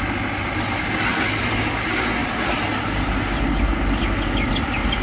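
Car engine running with steady road and wind noise, heard from inside the moving car, with a few faint short high chirps about three and a half to four and a half seconds in.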